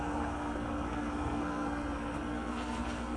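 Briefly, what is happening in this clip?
Case backhoe loader's diesel engine running steadily at a constant pitch as the boom digs and swings.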